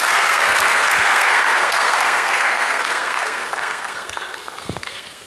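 An audience applauding, fading out over the last few seconds.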